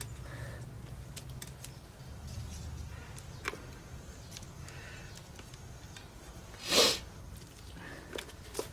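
Small clicks and taps of battery cable connectors and wires being handled at the terminals of a mobility scooter's 12-volt batteries, over a low hum. About seven seconds in there is one short, loud rush of noise.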